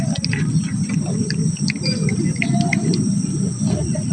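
A cat chewing a scrap of food off the ground, small irregular crunching clicks over a steady low background rumble.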